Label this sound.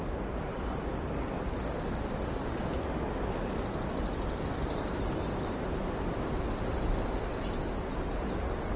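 songbird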